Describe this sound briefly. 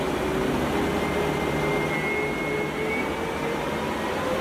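Two electric ducted fans of a large 3D-printed drone running on 48 volts: a steady rush of air with a motor whine that rises slowly in pitch as the fans spin up.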